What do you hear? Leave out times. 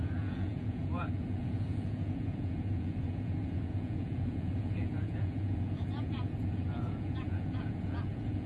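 Farm tractor's diesel engine running at a steady speed, heard from inside the closed cab as an even low drone.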